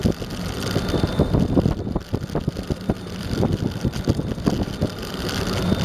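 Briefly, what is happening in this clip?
Eglide electric skateboard rolling over pavement, picked up by a camera mounted on the board: steady wheel rumble with dense rattling clatter.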